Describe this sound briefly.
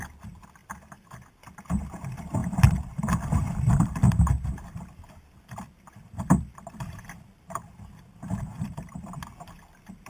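Choppy sea water slapping and sloshing against the hull of a plastic sit-on-top fishing kayak, in uneven surges.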